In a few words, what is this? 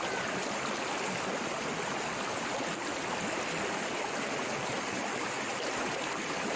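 stream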